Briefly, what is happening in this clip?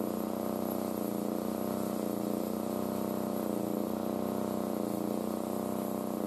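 A steady, engine-like mechanical hum.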